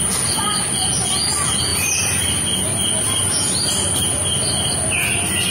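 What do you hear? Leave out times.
Crickets chirping in a steady, even pulse over a continuous high insect whine, with birds giving short chirps now and then.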